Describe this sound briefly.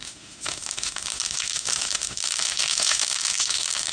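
Foil wrapper of a 2020 Topps Finest baseball card pack crinkling as it is handled and torn open.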